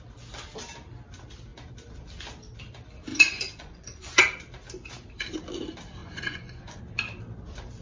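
Scattered clinks and knocks of kitchen utensils and dishes being handled, the two loudest about three and a half and four and a half seconds in.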